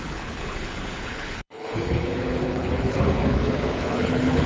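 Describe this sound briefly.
An articulated city bus pulling away.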